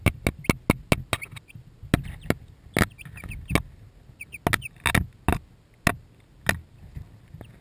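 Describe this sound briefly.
Young light Sussex chicks pecking and scratching at the camera and the wood shavings close to it.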